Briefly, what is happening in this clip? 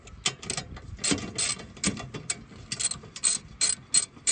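Socket ratchet wrench clicking in repeated runs as a 5/8-inch riding mower blade bolt is unscrewed.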